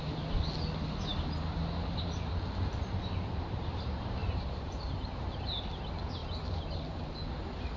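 Birds chirping, with short high calls scattered throughout, over a steady low hum.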